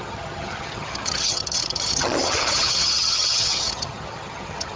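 Fishing reel's clutch giving line to a hooked carp: a high, fast clicking buzz that starts about a second in and runs for nearly three seconds.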